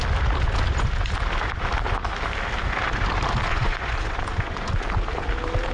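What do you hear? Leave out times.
Wind rushing and buffeting over the microphone of an action camera riding on an electric scooter, a steady loud rumble with scattered knocks and rattles from the ride.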